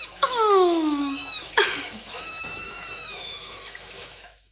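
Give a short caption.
Young kitten meowing over and over while being bathed in a sink of water, cries of protest at the bath.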